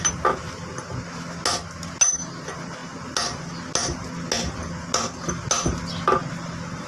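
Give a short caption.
Hammer and chisel tapping on a flour-mill millstone, dressing its grinding grooves.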